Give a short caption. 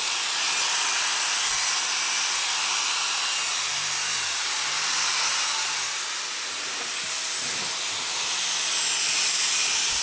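Angle grinder cleaning up the edges of plasma-cut steel plate: a steady hiss of the disc on the metal over the motor's low hum.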